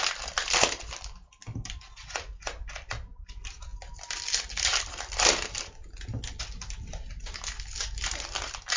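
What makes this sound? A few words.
card pack wrapper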